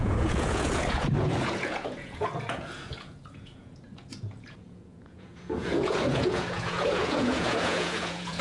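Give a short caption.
Water splashing.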